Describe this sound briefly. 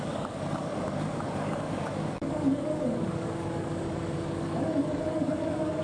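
Diesel pulling tractor under full load dragging a weight-transfer sled, its engine pitch climbing and sagging several times as the revs rise and fall. A high whistle sweeps up and down above the engine.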